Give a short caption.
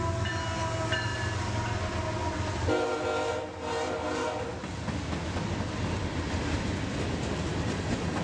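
Diesel freight locomotive passing close by with its engine running and horn sounding.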